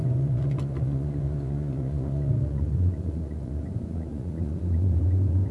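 Car engine and road noise heard from inside the cabin while driving: a steady low drone that drops in pitch about halfway through and rises again near the end.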